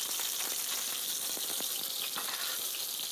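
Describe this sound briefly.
Chicken pieces sizzling in oil in a hot frying pan, a steady hiss broken by light clicks and scrapes of a wooden spatula and fork as the browned pieces are lifted out onto a plate.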